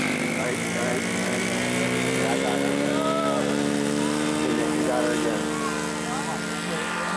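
Radio-controlled model airplane's motor running at high throttle, its pitch rising as the plane takes off from the grass and climbs out, then easing slightly.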